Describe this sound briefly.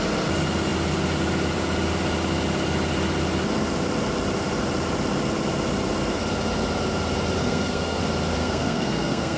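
Grasso RC 911 ammonia reciprocating compressor and its electric drive motor running steadily: a dense mechanical clatter over a low hum.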